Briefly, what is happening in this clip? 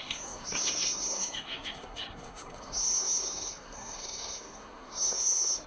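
Songbirds calling.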